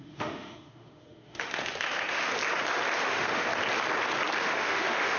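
Audience applauding in a school auditorium. The clapping breaks out about a second in and holds loud and steady, with a brief sharp sound just before it.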